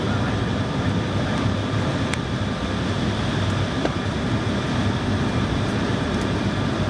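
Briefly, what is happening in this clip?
Steady cabin noise inside an Embraer 170 airliner on final approach: a deep rumble of airflow and its two GE CF34 turbofans, with a few faint steady engine tones above it.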